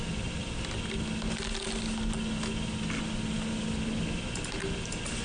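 Computer keyboard keys pressed a few times: scattered short clicks, with a cluster about one and a half seconds in and a few more near the end, over a low steady hum.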